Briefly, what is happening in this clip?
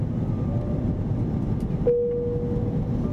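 Steady low roar of engines and airflow inside the cabin of an Airbus A340-300, a four-engined airliner, descending on approach.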